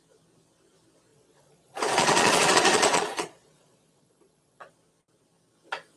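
Electric home sewing machine running in one fast burst of stitching for about a second and a half, then stopping; a few light clicks and knocks of handling follow.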